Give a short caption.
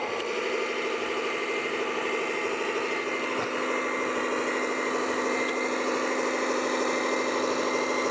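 Radio-controlled tracked dumper's drive motors and gearboxes whining steadily as it drives.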